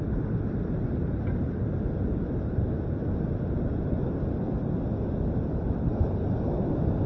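Wind buffeting the camera microphone in a steady low rumble, mixed with the wash of ocean surf breaking and running up the sand.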